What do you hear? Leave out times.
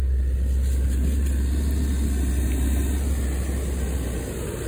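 Ford F-350 Super Duty pickup's engine running, heard inside the cab as a steady deep hum and rumble.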